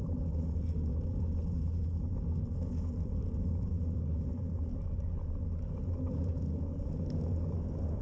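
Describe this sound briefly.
Steady, loud low rumble of wind and rolling buffeting on the microphone of a bike-mounted camera as a cyclocross bike is ridden fast over a path, with faint ticks and rattles from the bike.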